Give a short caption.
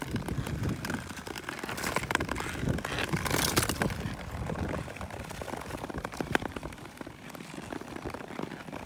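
Touring skate blades scraping and gliding over clear black lake ice, stroke after stroke, in an uneven rhythm.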